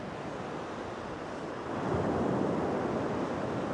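Surf breaking and washing up the beach: a steady rush of water that swells louder about two seconds in.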